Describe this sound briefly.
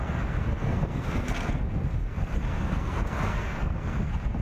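Wind buffeting the microphone of a moving motorcycle, over the low rumble of its engine and the road.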